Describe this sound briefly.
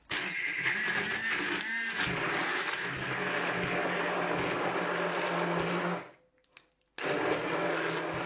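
Hand-held immersion blender running steadily as it purées thick cooked split-pea porridge with fried carrot and onion in a glass bowl.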